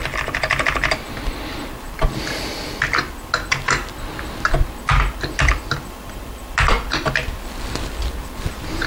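Typing on a computer keyboard: a quick run of keystrokes in the first second, then slower, irregular single key presses.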